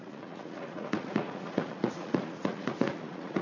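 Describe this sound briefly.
Fireworks exploding: many sharp bangs over a continuous rumble and crackle.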